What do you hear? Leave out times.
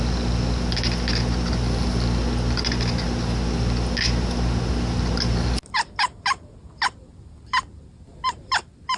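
Orange-and-white cat chattering, a string of short clicking chirps in irregular runs over a steady low hum.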